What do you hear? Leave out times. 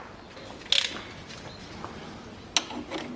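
Ratchet wrench clicking as it turns the centre bolt of a puller pressing the crankshaft pulley off.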